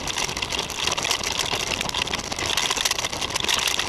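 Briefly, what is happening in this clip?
Titus FTM mountain bike ridden fast over a rough dirt trail, heard through a camera mounted on the bike: a steady rumble of tyre and wind noise with frequent knocks and rattles as the bike bounces over bumps.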